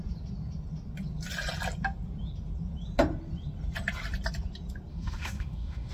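Rabbit and vegetable sauce simmering in a cast-iron Dutch oven as cream is poured in: soft liquid drips and pops over a low steady rumble, with a light knock about three seconds in.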